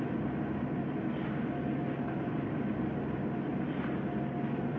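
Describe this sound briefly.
A loud, steady rumbling drone of dense noise over a low hum, in the manner of an industrial ambient film soundtrack.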